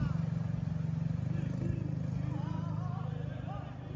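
Motor scooter engine running steadily as it rides through floodwater, its hum growing weaker near the end. Faint voices in the background.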